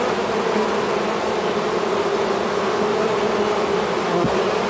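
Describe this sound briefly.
Honeybees from a freshly installed package colony buzzing in a steady hum around the entrance of a plastic-barrel top bar hive.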